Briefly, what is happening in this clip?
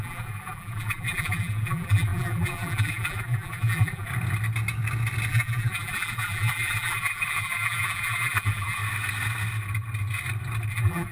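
Rally car driven at speed on a gravel stage, heard from inside the stripped-out cabin: the engine runs steadily under load over a constant rush of tyre and gravel noise.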